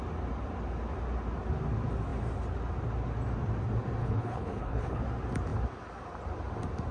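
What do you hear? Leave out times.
Tokyu new 5000 series electric train running, heard from inside the driver's cab: a steady low rumble of wheels on rail and running gear, with a few faint clicks along the way.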